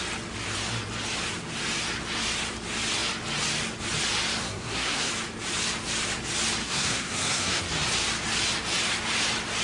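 A cloth rag wiping wood stain onto a bare wood panel: steady back-and-forth rubbing strokes, about two a second.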